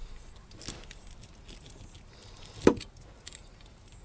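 Fillet knife working a fish on a plastic fish-cleaning table: light clicks and taps of the blade and the fish against the board, with one sharp knock about three seconds in.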